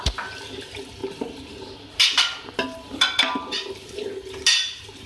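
A dull thump as yogurt drops into a pot of frying chickpeas and masala, then, from about two seconds in, a wooden spatula scraping and knocking against the metal pot as the yogurt is stirred in, the pot ringing briefly at some strokes.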